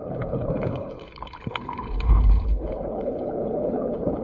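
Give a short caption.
Muffled underwater water noise picked up by a camera below the surface while snorkelling: a steady rushing and gurgling that swells and fades.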